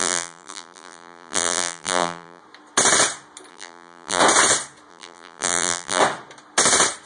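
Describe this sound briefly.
9mm AR-15 carbine firing in an indoor range.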